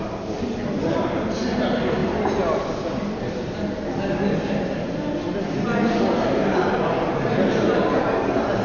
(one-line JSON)
{"title": "berlin, urban hospital - cafeteria", "date": "2010-01-11 13:40:00", "description": "berlin, urban-hospital (urbankrankenhaus), cafeteria, just a few people", "latitude": "52.49", "longitude": "13.41", "altitude": "38", "timezone": "Europe/Berlin"}